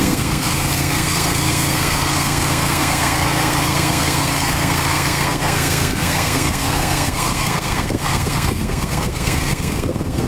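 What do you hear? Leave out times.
Pressure washer spraying a truck's wheels and undercarriage: a steady hiss of high-pressure water that swells and fades as the wand moves, over the even hum of the washer's motor and pump.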